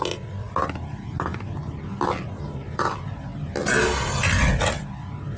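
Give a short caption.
Footsteps on a hard floor: five evenly spaced steps.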